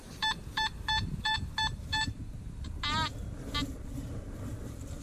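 Metal detector signalling a target: six short beeps of one steady pitch in quick, even succession, then a wavering tone about three seconds in and a shorter one just after, over a low rumble of wind and handling noise on the microphone.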